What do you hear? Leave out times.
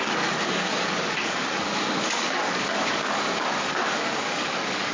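Stainless-steel automatic egg peeling machine running: a steady mechanical clatter with scattered clicks and knocks as hard-boiled eggs tumble through its wire cage and over its rollers.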